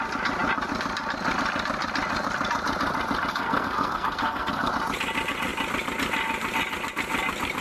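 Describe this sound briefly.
Stationary diesel engine running steadily with a fast even beat, driving a sugarcane crusher through a flat belt. The crusher's geared rollers add a grinding clatter as cane is fed through them.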